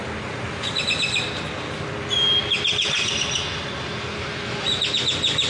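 A bird chirping in three short bursts of quick, high, repeated notes: one about half a second in, one around the middle that opens with a brief held note, and one near the end. Under them runs a steady low background hum.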